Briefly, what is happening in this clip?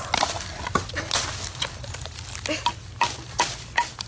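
Wooden pestle pounding red chillies in a small bowl.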